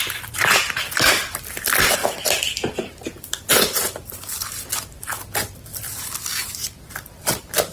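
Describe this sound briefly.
Glossy slime being squeezed, pulled and kneaded by hand, giving irregular sticky crackles and pops as air pockets burst. The pops come in bursts with short pauses.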